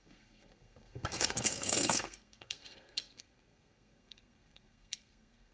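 Small metal lock parts clinking and rattling for about a second as the brass lock cylinder and its metal follower are handled. A few light clicks follow, then one sharp click near the end.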